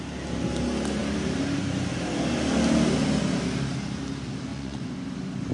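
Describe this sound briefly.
Road vehicles passing one after another.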